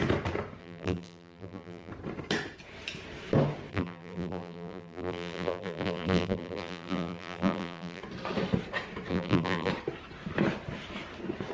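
A cardboard shipping box being opened: large scissors jab and cut through the packing tape with sharp clicks and knocks in the first few seconds, then the cardboard flaps and the contents rustle and crinkle as hands work the box open.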